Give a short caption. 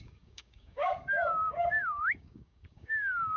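A person whistling to get a dog's attention: one long wavering whistle that swoops up and down.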